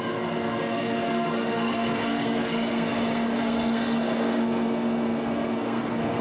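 Steady machine hum with a fixed low whine over an even hiss, from running equipment.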